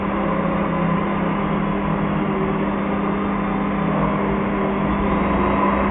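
Electric motor and propeller of an indoor foam aerobatic model plane running steadily while the plane hovers nose-up, a steady hum.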